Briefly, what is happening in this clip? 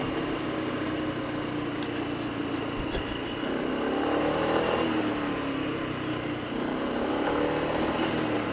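Honda SH150i scooter's single-cylinder four-stroke engine running under way, its pitch rising as it speeds up and falling as it eases off several times, over a steady rush of wind and road noise.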